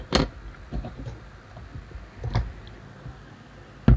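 Handling knocks on a plastic cutting mat: a quick cluster of taps and clicks as a small circuit board is set down, a few lighter taps and a dull thud, then two loud knocks near the end as a loudspeaker driver is put down.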